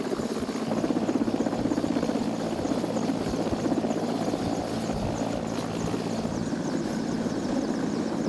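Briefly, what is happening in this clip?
Mi-17 helicopter running.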